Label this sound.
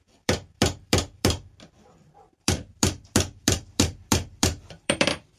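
hammer on anvil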